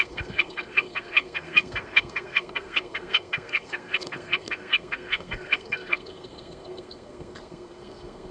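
Wilson's snipe calling from a perch: a rapid, even series of repeated notes, about three a second, that stops abruptly a little over five and a half seconds in, trailing off into a few fainter notes.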